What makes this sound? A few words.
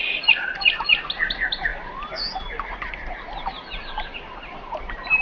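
birds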